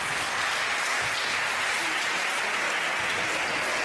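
Spectators applauding in a sports hall: steady clapping from a small crowd.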